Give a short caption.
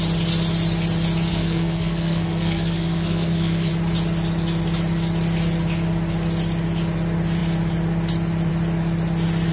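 Food sizzling in a frying pan on a gas hob.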